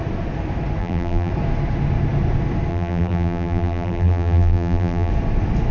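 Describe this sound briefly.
Mercedes-Benz O530 Citaro Facelift city bus heard from inside while underway: a steady drivetrain hum with a faint whine over low road rumble. It swells in loudness now and then, with scattered light rattles and clicks.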